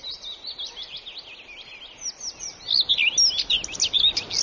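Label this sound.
bird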